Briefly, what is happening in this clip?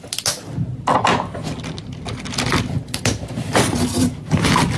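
Felt-tip marker scratching across paper in quick hatching strokes: short rapid scratches in bursts with pauses between.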